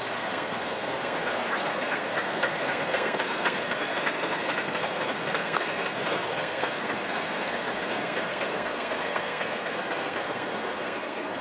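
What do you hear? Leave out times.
Freight train cars rolling past close by: steady, loud noise of steel wheels on rail, with a rhythmic clickety-clack as the wheels cross rail joints.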